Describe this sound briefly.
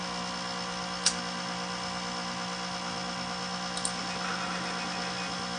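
Macintosh SE and its external 30 MB hard drive running, giving a steady, very loud fan hum with a constant low tone. The owner believes the fan noise is abnormal. A few short clicks sound over it.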